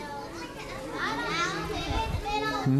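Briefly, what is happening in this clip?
Several children calling out answers at once, their voices overlapping.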